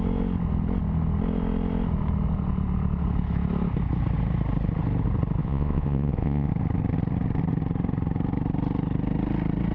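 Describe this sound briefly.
Honda CRF250R's single-cylinder four-stroke engine running under load as the dirt bike is ridden.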